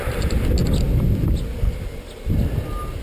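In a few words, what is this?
wind noise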